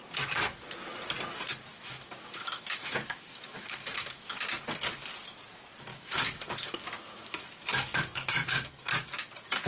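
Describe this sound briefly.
Irregular clicks, taps and clatters of small hard objects and tools being handled.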